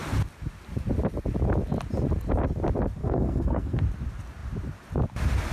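Wind buffeting the microphone with a low, uneven rumble, mixed with rustling and a scatter of short soft knocks.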